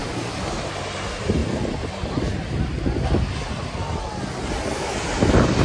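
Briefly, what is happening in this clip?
Surf breaking on a sandy beach.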